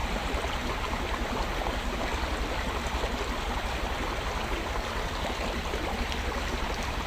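Shallow stream running over rocks, a steady rush and babble of water.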